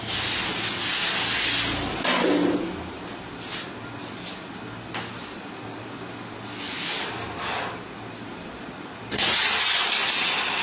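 Carrom men being arranged and slid on a carrom board, with rubbing and a few small clicks. About nine seconds in there is a sudden loud crack as the striker hits the gathered pieces, and they scatter clattering and sliding across the board.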